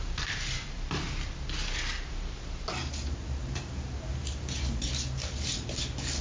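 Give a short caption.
Small hand trowel scraping and spreading gypsum plaster on a wall in short strokes.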